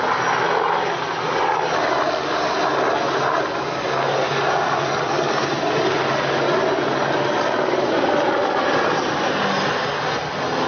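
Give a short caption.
Eurocopter Tiger attack helicopter flying a display, its rotor and twin turboshaft engines making a steady drone that swells and eases a little as it manoeuvres.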